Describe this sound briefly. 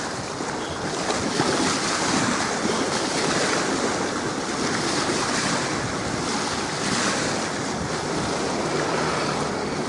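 Strong wind buffeting the microphone, with waves washing in, in uneven gusts.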